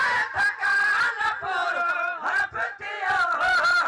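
A man singing at full voice into a handheld microphone, amplified loud: long held notes that waver in pitch, broken by short pauses between phrases.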